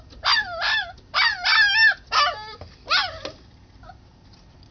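Puppy making a run of short, high, whining yips and howl-like cries, each bending up and down in pitch, about seven of them, stopping about three and a half seconds in.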